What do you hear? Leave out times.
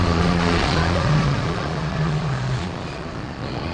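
A motor vehicle passing by.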